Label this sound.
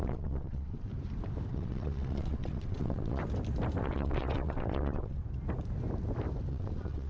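wind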